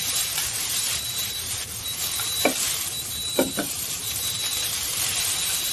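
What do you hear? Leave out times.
Rice noodles sizzling steadily in a hot oiled nonstick wok as they are stir-fried and tossed with chopsticks.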